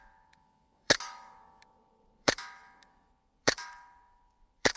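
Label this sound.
airsoft pistol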